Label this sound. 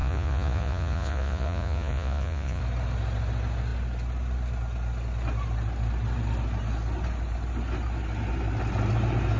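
bulldozer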